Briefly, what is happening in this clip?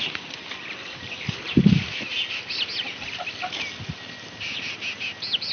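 Birds calling.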